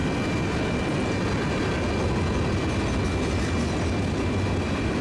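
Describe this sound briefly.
A long train of empty open hopper cars rolling past at speed: a steady, loud rumble and clatter of steel wheels on the rails. A thin, steady high tone runs through it the whole time.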